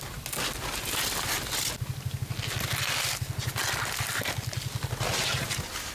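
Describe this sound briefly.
Melon vines and leaves rustling and crinkling as they are handled and cut.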